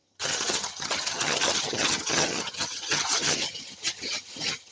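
Baguettes being slid into a printed bread bag, the bag rustling and crinkling in a dense crackle that starts about half a second in and eases off near the end.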